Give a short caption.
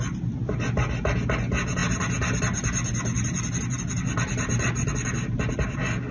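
Colored pencil scratching on paper in quick back-and-forth shading strokes, faint.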